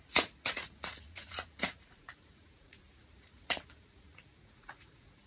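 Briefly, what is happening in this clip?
A deck of oracle cards being shuffled and handled by hand.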